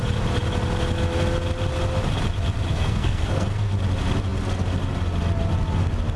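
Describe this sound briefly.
GM Ecotec four-cylinder swapped into a Mazda Miata, heard from inside the cabin, accelerating hard with its pitch climbing in stages through the gears.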